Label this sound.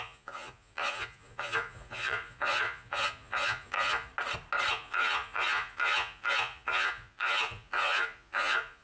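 cutting board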